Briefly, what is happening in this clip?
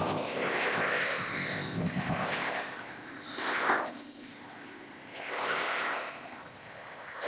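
Small waves washing onto a beach.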